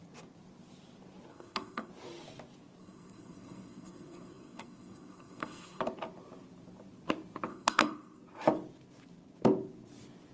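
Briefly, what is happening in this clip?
Scattered sharp plastic clicks and taps as a BlackBerry Bold 9900 is handled on a wooden desk: its battery is seated and its back parts clicked into place.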